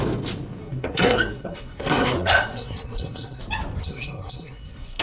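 Steel gate pushed shut with scraping rushes, then its sliding barrel-bolt latch worked by hand, giving a run of short, high metal squeaks in the middle.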